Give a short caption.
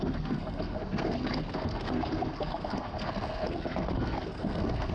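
Water splashing and lapping around a plastic sit-on-top kayak as it is paddled.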